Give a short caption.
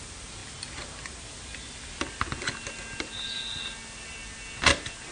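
Small clicks, taps and rustles of resistor wire leads being fitted by hand and with needle-nose pliers onto the lugs of a valve socket and the turrets of a turret board.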